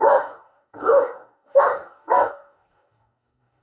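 Great Dane barking: four short barks in a little under three seconds, the last two close together.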